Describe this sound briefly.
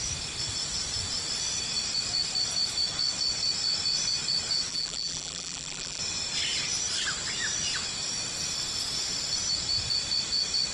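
Insects singing outdoors.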